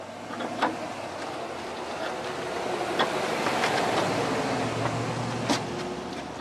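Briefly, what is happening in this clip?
A car passing on the street.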